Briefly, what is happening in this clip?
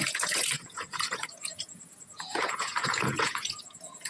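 Toothbrush bristles scrubbing a clear plastic phone case coated in toothpaste and baking soda paste, in bouts of rapid back-and-forth strokes with short pauses.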